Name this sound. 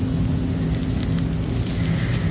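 baby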